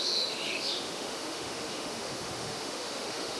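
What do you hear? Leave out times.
Outdoor forest ambience: a steady, even rush of background noise.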